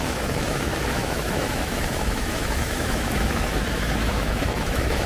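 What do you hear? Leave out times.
Heavy rain falling on an umbrella over the steady noise of city street traffic on wet pavement.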